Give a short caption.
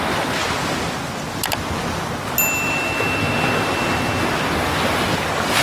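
Steady rushing ocean-wave noise.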